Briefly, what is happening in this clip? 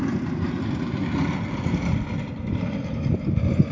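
A car driving past.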